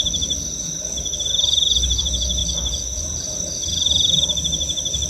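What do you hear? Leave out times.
Night insect chorus of crickets and other chirping insects: a steady high-pitched cricket trill.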